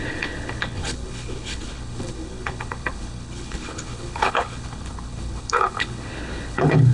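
Scattered light clicks and a few short knocks of a 3D-printed plastic injection mold being handled and its halves pried apart by hand, the loudest knock about six and a half seconds in.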